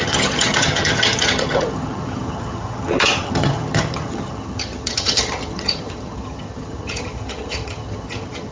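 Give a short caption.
Scattered light metallic clicks and taps of hand tools and handlebar hardware being handled, coming singly and in short clusters, over a faint steady hum.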